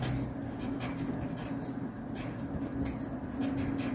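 A pen writing on a sheet of paper: faint, irregular short scratches of the strokes over a low steady hum.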